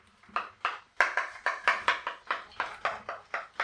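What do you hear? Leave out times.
Chalk tapping and scraping on a blackboard as characters are written: a quick, irregular series of short strokes.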